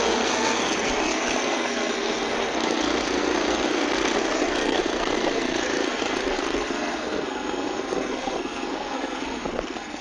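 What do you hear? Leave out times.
Linhai ATV engine running steadily under way, heard from on the quad.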